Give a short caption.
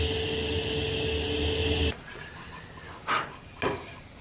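SawStop table saw running as its blade cuts through the wall of a hardwood box, a steady machine hum with the hiss of the cut.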